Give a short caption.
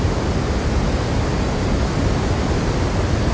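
Kaveri river in flood below Mettur dam.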